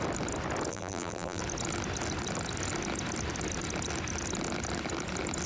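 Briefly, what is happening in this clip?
A Jeep driving on an off-road trail.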